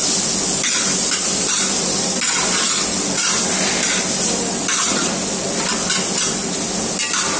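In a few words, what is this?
ladle stirring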